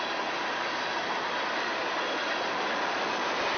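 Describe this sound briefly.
Freight cars of a Florida East Coast Railway train rolling steadily past: continuous rumble and clickety-clack of steel wheels on the rails, with a thin steady high tone running over it.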